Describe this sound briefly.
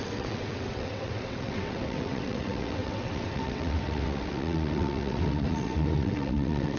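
SMRT C151 metro train's GTO chopper traction motors whining as the train pulls out and accelerates, the tones rising steadily in pitch.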